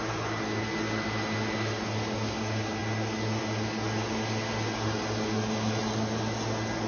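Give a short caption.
A steady, unchanging hum with a constant hiss underneath and no separate events.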